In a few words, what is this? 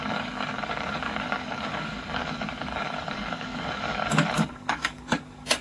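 record changer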